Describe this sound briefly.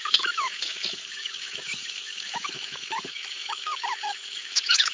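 Puppy whimpering and squealing in many short high-pitched cries while being soaped and rinsed, over scattered splashes and the rubbing of wet fur.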